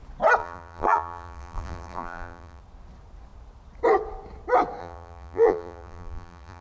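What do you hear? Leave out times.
A sighthound barking in play.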